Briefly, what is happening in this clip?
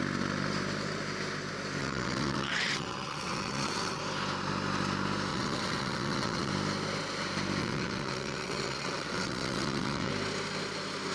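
Compact tractor's diesel engine running under load while driving a tractor-mounted single-row forage harvester that chops standing maize for silage.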